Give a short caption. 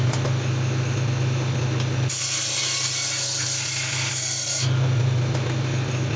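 Table saw running.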